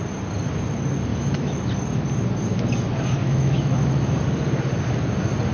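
Steady high-pitched insect trilling, with several short falling chirps of small birds and a low steady hum underneath.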